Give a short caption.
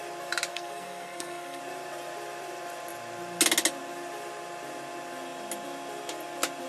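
Metal kitchen tongs clicking and clattering against a plastic bento box and a frying pan while scooping stir-fried pork and cabbage.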